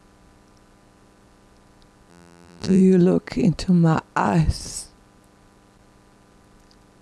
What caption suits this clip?
Sound effects > Human sounds and actions
ONLY VOICE-Everything will be okay - second recording
for totally free.
american, english, female, girl, help, prompt, speak, talk, vocal, woman